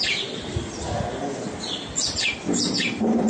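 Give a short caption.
Small birds chirping.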